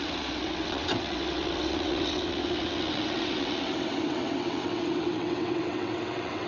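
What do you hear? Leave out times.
Diesel engines of heavy trucks, a Mitsubishi Fuso 8x4 and a Hino 500, running close by as they climb a rough dirt road.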